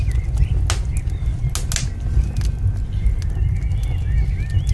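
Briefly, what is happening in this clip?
A few sharp clinks of a spatula and glass against a glass mixing bowl as cake batter is stirred, over a steady low rumble.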